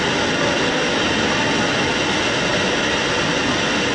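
A steady, even rushing noise with no distinct events, like the background hiss of a hall's sound system or microphone.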